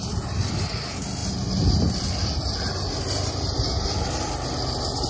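Small ride-on vehicle engine running steadily as it rolls across rough ground, with a brief low bump about one and a half seconds in.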